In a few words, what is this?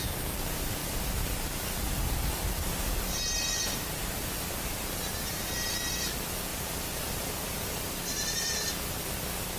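goat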